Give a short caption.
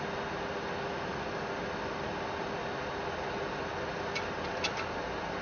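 Steady cockpit hum and airflow noise in a Boeing 737 Classic full flight simulator.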